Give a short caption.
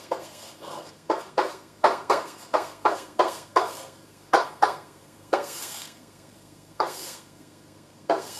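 Chalk writing on a chalkboard: a quick run of sharp taps and short strokes as characters are written.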